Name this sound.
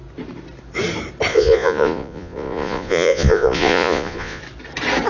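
laughter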